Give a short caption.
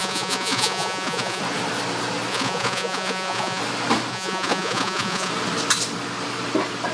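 A steady mechanical hum runs throughout.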